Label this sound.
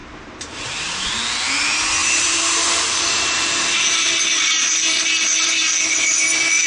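rotary tool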